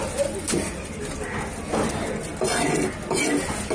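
Heavy cleaver chopping and knocking on a wooden chopping block while cutting trevally into chunks: a sharp knock under a second in, then two longer, noisier bursts of clatter about three seconds in.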